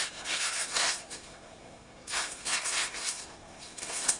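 Kitchen knife cutting through a red bell pepper onto a plastic cutting board: crisp slicing strokes and light taps of the blade on the board, in short runs with pauses between them.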